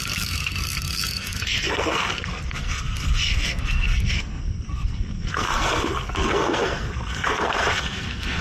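Water splashing beside a kayak as a hooked bass is fought, in several short bursts, most of them in the second half, over a low steady rumble.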